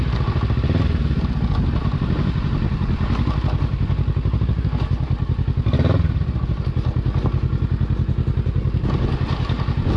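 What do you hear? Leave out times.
Kawasaki Versys 650 parallel-twin engine pulling along a rough dirt trail.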